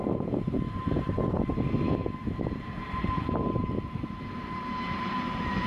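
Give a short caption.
Airbus A320neo's two CFM LEAP-1A engines at takeoff power as the airliner rolls down the runway: a steady engine whine over a low rumble.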